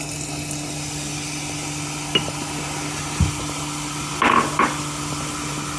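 Two sharp glass clinks about half a second apart, a little after three and a half seconds in, as the foam-filled glass mason jar is handled on a metal wire sink rack. Before them come a light tick and a soft low thump, over a steady low hum.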